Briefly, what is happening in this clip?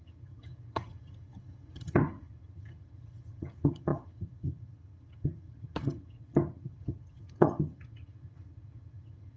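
A small phone stand repeatedly knocked over onto a tabletop by a kitten's paw and set back up by hand: about a dozen sharp, irregular clacks and taps, some in quick pairs, over a faint steady hum.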